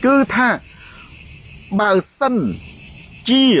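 A steady, high-pitched insect chorus runs without a break under a man's short spoken phrases.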